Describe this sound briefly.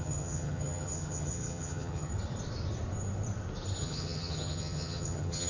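Several small birds singing and calling in woodland: many short, high, overlapping phrases repeated throughout, over a faint steady low hum.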